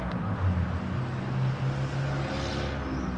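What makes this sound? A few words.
hum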